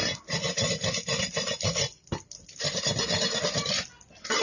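A knife scraping along a fish, a rasping scrape in two long bouts of about two seconds and a second and a half, with a short scrape near the end.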